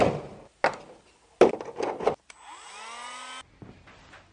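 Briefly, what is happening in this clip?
A metal workshop cabinet door is opened and a plastic Dremel case is taken out and handled, making a series of sharp knocks and clatters.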